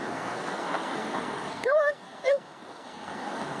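Small sea waves breaking and washing up a shingle beach. The surf swells over the first two seconds, then drops away as the wave runs back. Two short voice calls come about two seconds in, and a laugh comes at the end.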